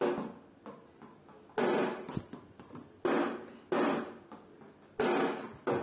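Plastic toy cricket bat knocking on a tiled floor: about seven sharp hits at an uneven pace, several coming in quick pairs about two-thirds of a second apart.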